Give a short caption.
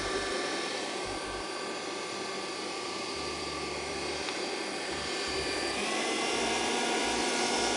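Electric mixer running steadily, whipping eggs for a fatless sponge cake batter.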